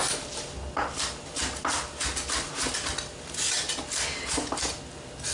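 Chef's knife chopping mixed salad greens on a wooden cutting board: a run of sharp knocks of the blade on the board, about two or three a second.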